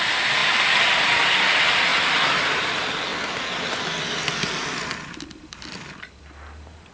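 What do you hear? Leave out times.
Bachmann Harvest Express HO scale model train running on plastic-roadbed sectional track.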